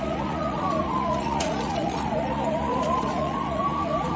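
Two emergency sirens sounding at once: one a fast warble rising and falling about three times a second, the other a slow wail gliding up and down in pitch. Both are faint.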